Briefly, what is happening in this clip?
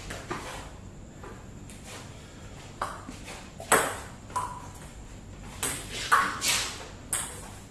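Table tennis ball clicking off rackets faced with pimpled rubber and off the table, each hit with a short high ping. A few faint taps come early.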